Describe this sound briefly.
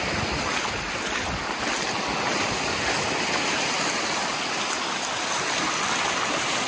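Small waves washing up and running back over a sandy shore.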